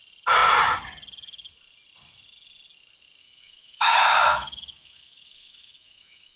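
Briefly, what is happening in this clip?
A nervous man's heavy sighing exhalations close to the microphone, three of them.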